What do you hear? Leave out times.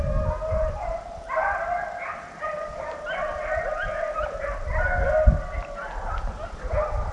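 A pack of beagles baying, many short overlapping cries, the hounds' voice while running a rabbit.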